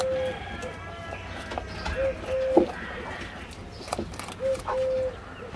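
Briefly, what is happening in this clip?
German giant rabbit biting and chewing a raw carrot.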